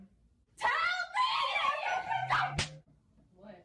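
A girl screaming loudly for about two seconds, with a sharp slap near the end of the scream.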